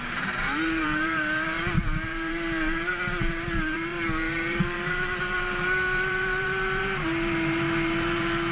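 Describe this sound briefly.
Yamaha Banshee's twin-cylinder two-stroke engine running hard at high revs around a dirt flat track.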